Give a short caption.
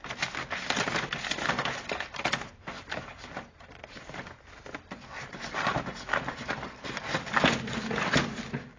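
Sheets of printer paper rustling and crinkling as a Maine Coon cat pushes its head and paws into them, in three long spells with short quiet gaps between.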